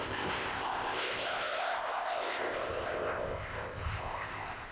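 Airplane engine noise from an aircraft flying over, swelling in the first couple of seconds and then easing off, over a steady low rumble of wind on the microphone.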